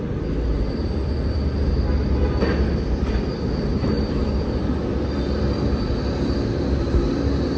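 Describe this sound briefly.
A heavy vehicle rumbling close by, deep and steady, with a thin high-pitched whine held above the rumble.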